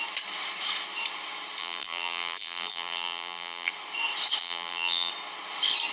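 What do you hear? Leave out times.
Steel surgical instruments, retractors and forceps, clicking and clinking against each other as they are handled while the rectus abdominis muscle is retracted. Irregular sharp clicks.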